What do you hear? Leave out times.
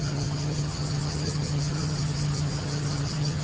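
A steady, high-pitched chorus of insects chirring without a break, with a steady low hum underneath.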